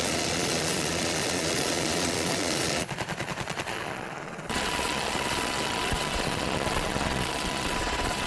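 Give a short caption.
AH-64 Apache attack helicopters.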